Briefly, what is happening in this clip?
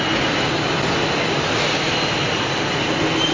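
Wood rotary cutting machine (veneer lathe) running, a spinning log being peeled into thin veneer against its knife: a steady, dense mechanical din with a faint steady high whine.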